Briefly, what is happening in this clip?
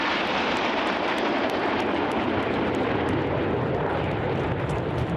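A formation of seven BAE Hawk T1 jets flying past, their Adour turbofan engines giving a continuous roar that drops and deepens into a low rumble as they pass.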